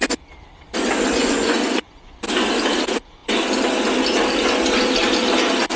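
Steady hiss-like noise of running plastic cap production machinery, broken by three brief dropouts to near silence in the first half.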